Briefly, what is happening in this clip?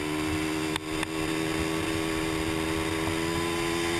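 Honda TRX250R's two-stroke single-cylinder engine running under load as the quad is ridden along a gravel road.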